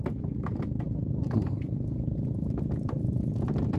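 A boat engine runs with a steady low drone, with scattered light clicks over it.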